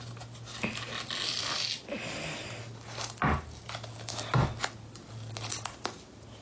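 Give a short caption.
Cloth hockey tape being pulled off the roll and wound tightly around a stick's knob: intermittent ripping rasps of tape peeling from the roll, with a few sharp knocks scattered through.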